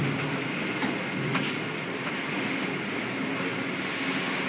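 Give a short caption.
Sawmill log-handling machinery running steadily, with a few light clanks.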